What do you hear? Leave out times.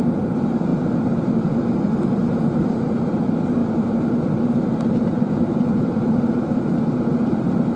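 Steady cabin noise inside an Airbus A380-841 in descent: engine and airflow noise through the window seat beside the wing, an even low hum with no change in pitch or level.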